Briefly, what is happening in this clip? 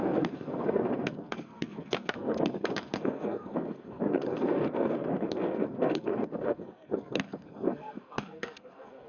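Scattered rifle fire from bolt-action rifles shooting blanks.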